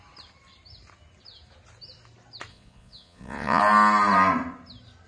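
Cattle mooing: one long call of about a second and a half, rising and then falling in pitch, a little past the middle. Short, high, falling chirps repeat about twice a second throughout, over a low steady hum.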